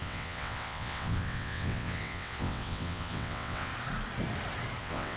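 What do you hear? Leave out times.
Several 1/10-scale 4WD electric RC buggies racing in a hall: a steady din of small motors whining up and down in pitch as the cars accelerate and brake, with frequent knocks and clatter from the cars on the track.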